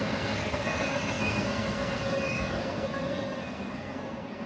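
Double-stack intermodal freight cars rolling past on steel rails, with steady wheel-on-rail noise and a few brief high wheel squeals. The noise fades over the last couple of seconds as the end of the train passes and moves away.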